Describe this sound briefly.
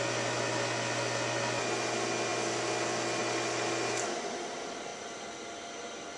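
Van de Graaff generator switched on with a click, its electric motor and belt drive running with a steady hum.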